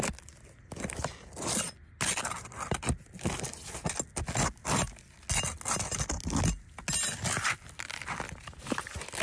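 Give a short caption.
Asphalt roof shingles being handled, with tabs pried up off their seal: a long run of irregular gritty scrapes and sharp crackles. This is a shingle repair test of whether the sealed tabs will lift without breaking.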